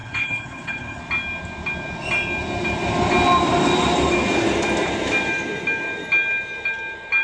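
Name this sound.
train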